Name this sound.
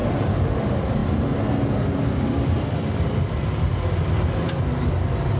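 engine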